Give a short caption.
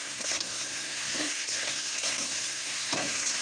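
Goat meat and fried potato chunks sizzling in a metal pan while a steel spatula stirs them, scraping and clicking against the pan.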